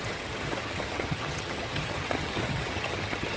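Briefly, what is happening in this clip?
Rain pattering steadily, with many sharp individual drops landing close by.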